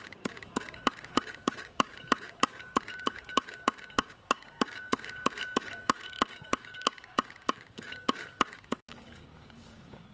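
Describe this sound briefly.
A cleaver chopping cooked meat on a wooden chopping block.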